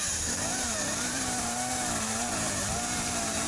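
Two-stroke chainsaw running at high revs, its pitch wavering up and down unevenly as it chokes.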